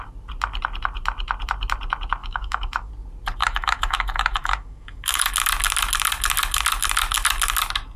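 Rapid typing on a small mechanical-switch calculator keypad with a mix of heavily lubed Gateron brown and Kailh Box White switches, about eight keystrokes a second. The first half is soft, muted keystrokes, which fit the quiet lubed browns. From about five seconds in, the keystrokes turn much louder and sharper, which fits the clicky Box Whites.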